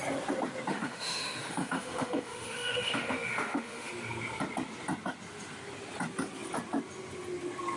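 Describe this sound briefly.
Electric commuter train passing close by, loudest as it arrives. Its wheels clack over the rail joints in many irregular clicks, under a whine that slowly falls in pitch.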